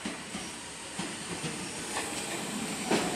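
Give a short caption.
New York City Subway train pulling into the station and passing close by, growing louder as it nears. Its wheels clack over the rail joints in quickening, uneven knocks.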